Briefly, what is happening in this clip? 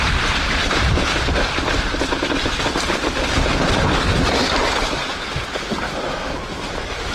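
Rough rolling and rattling noise of a Cube mountain bike riding a trail.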